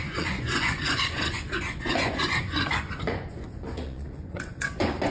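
Pet dog making a run of short, irregular noises for about three seconds, then a few sharp clicks near the end.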